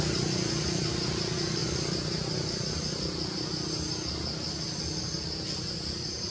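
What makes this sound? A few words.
vehicle engine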